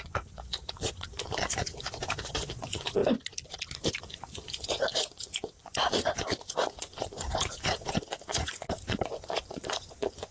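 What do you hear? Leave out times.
Close-miked eating of chickpea-and-yogurt chaat: moist chewing with crunchy bits, and a metal spoon clinking and scraping on a steel plate in irregular sharp clicks.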